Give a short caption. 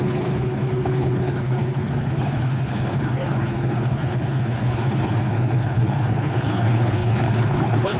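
Dirt-track modified race cars running slowly under a caution, a steady engine drone.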